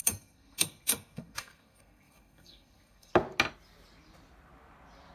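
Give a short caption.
Hammer tapping a steel pin punch to drive the pivot pin out of a rusty hand hole punch held in a vise.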